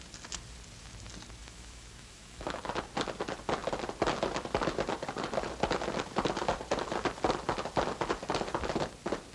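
Hoofbeats of galloping horses: a fast, dense clatter of knocks that starts about two and a half seconds in and keeps going, over a low hum.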